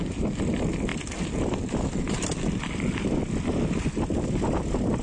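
Mountain bike rolling downhill on a dirt trail: rumbling tyre noise and wind buffeting a body-mounted phone microphone, with a steady clatter of knocks and rattles from the bike over bumps.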